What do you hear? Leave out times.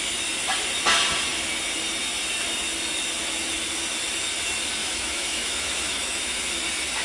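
Steady hiss of a metal fabrication shop's background machinery.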